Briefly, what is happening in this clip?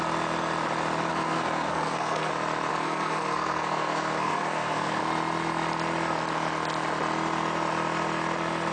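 ATV engine running at a steady speed while the machine drives through deep snow.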